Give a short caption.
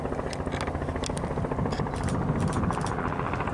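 Light helicopter flying toward the listener.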